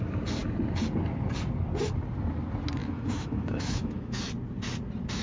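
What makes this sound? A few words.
aerosol spray can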